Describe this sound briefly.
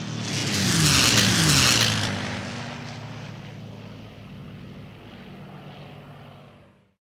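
Propeller airplane flying past.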